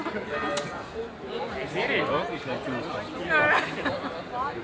Aarau, Kirchplatz, Canon, Schweiz - Kanone
Part of the preperations for Maienzug is the shooting of two canons. People are obviously enjoying this archaic event.